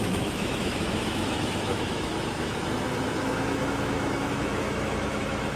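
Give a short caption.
New Holland Workmaster 75 tractor's diesel engine running steadily as the tractor creeps past on a gravel driveway with its loader bucket down.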